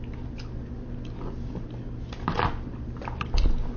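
Blue crab shell being cracked and picked apart while eating, with crunching and chewing: scattered sharp cracks, the loudest about two and a half seconds in, then a few more near the end.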